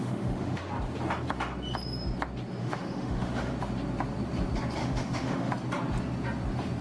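Chef's knife slicing peppers on a plastic cutting board: a string of quick, irregular knocks as the blade hits the board, over a steady low rumble.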